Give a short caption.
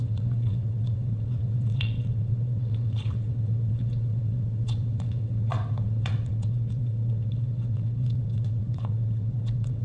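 White slime being pressed and kneaded by hand to work lipstick colour into it, giving scattered small sticky clicks and crackles over a steady low hum.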